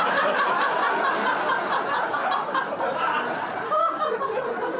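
A crowd of people laughing, a continuous mix of chuckles and snickers.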